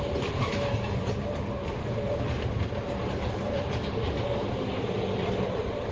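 Modern Products ghost-train car rolling along its track: a steady rumble with a wavering hum and irregular wheel clicks.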